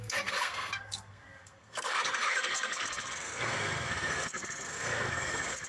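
150 cc scooter engine running on a freshly fitted Sudco 26 mm Keihin carburetor while its idle is being adjusted. About one and a half seconds in, it gets suddenly louder and stays up, swelling and easing a little.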